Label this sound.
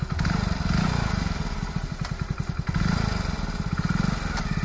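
motorcycle engine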